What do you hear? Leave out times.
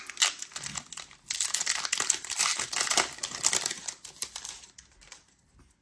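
Foil wrapper of a Yu-Gi-Oh! booster pack crinkling and tearing as it is opened by hand.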